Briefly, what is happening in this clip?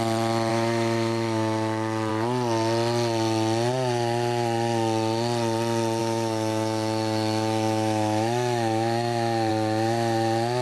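Two-stroke chainsaw running at steady high speed as it cuts into the base of a large albasia trunk.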